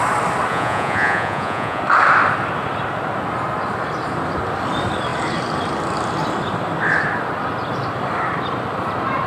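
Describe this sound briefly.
Crows cawing now and then over a steady outdoor background hum.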